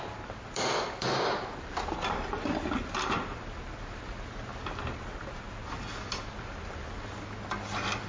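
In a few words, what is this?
drill press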